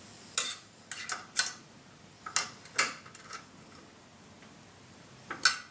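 Sharp, irregular clicks and light metallic taps in three short clusters, from tools and aluminium machine parts being handled.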